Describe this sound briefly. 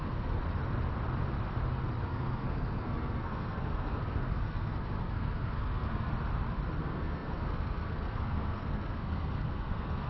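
Car engine idling with a steady low rumble while the car stands still.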